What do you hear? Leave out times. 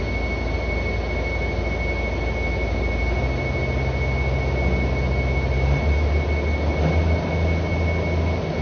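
Crawler crane's engine running steadily while it holds concrete sheet piles.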